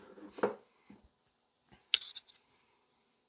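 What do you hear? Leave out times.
Handling rustles.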